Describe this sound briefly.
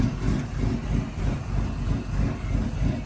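Fuel-injected 347 cubic-inch V8 idling steadily.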